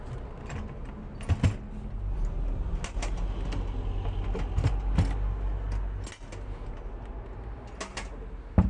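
Irregular plastic and metal clicks and knocks as a canister vacuum cleaner's lid is unclipped and lifted off and its filter cage is handled.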